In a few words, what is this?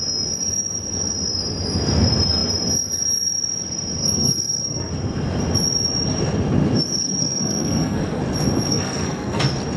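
freight train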